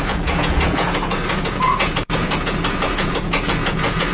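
Steady hum and drone inside an electric commuter train's driver's cab, with many small clicks and rattles over it. The sound cuts out for an instant about two seconds in.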